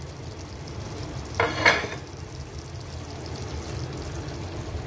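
Food sizzling faintly and steadily in a pot on the stove, with one brief, louder sound about one and a half seconds in.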